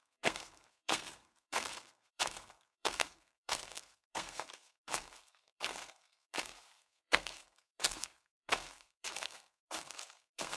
Footsteps Leaves+Dirt 2
Boots, Dirt, effect, Foley, Footstep, Footsteps, Grass, Ground, Leather, Microphone, NTG4, Paper, Path, Pathway, Rode, Rubber, Run, Running, Shoes, sound, Stroll, Strolling, Studio, Styrofoam, Tape, Walk, Walking